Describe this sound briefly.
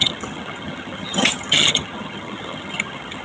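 Tools being handled on a soldering bench.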